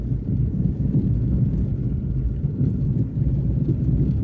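Car engine and tyre noise on a rough unpaved lane, heard from inside the cabin as a steady low rumble.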